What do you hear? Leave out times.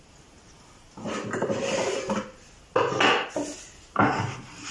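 Wooden hand plane shaving a small wooden drawer in repeated strokes, with knocks of wood on wood.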